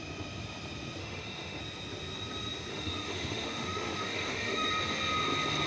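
Electric multiple unit passing close by: wheels rumbling over the rails under a steady, even-pitched electric whine. It grows louder toward the end, then cuts off suddenly.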